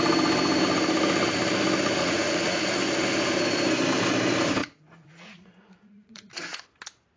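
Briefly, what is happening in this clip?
Power drill running under load, boring a small hole through the sheet-metal housing of a fence charger for a self-tapping screw.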